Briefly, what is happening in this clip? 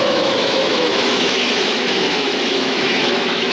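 A pack of NASCAR Winston Cup stock cars running flat out, their V8 engines droning together.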